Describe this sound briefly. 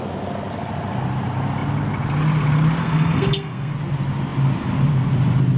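A line of classic cars driving past one after another, engines running and rising in pitch as each accelerates away.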